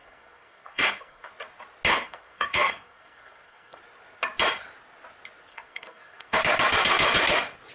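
Sharp metal clicks as a screwdriver is worked against the heat riser shaft of a 1948 Chevrolet's cast-iron exhaust manifold: four single clicks spread apart, then a quick run of about ten taps in roughly a second near the end. The tool is prying at a broken piece of the thermostatic spring seized in the shaft's slot.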